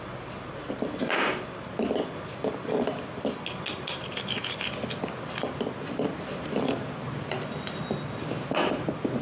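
Mothballs being crushed and crumbled by hand: an irregular run of dry crunches and crackles. Two crunches are louder than the rest, one about one and a half seconds in and one near the end.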